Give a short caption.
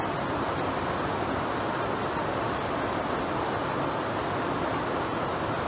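Shallow mountain stream rushing over rocks and a small cascade, a steady unbroken water noise.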